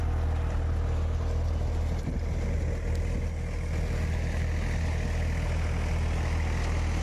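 Tractor-driven Malwa multicrop thresher running steadily: a constant low engine drone with the threshing drum and fan turning, as the machine threshes damp urad plants.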